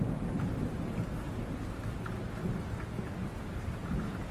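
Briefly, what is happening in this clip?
Steady rain with low rumbling thunder and scattered drop ticks.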